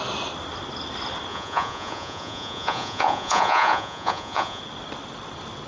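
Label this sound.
pouring water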